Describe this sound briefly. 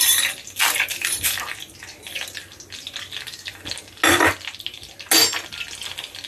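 Metal spoon scraping and clinking against a metal kadai while stirring dried red chillies, dals and seeds frying in a little oil, with a soft sizzle underneath. The knocks of the spoon on the pan come irregularly over the sizzle.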